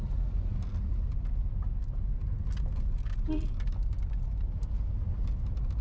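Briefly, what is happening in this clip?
Car cabin noise while driving slowly over a rough dirt road: a steady low rumble from the engine and tyres, with many small clicks and rattles throughout.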